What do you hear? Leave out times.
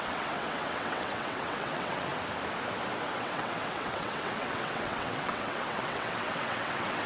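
Rushing mountain creek water.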